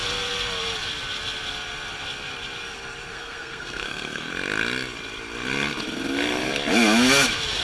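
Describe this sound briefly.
Dirt bike engine running under the rider, revving up and dropping back again and again as it accelerates and shifts.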